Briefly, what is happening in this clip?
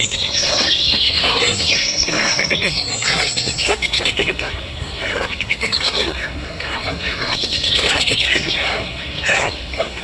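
Birds chirping and calling on and off in repeated bouts, with scattered short clicks.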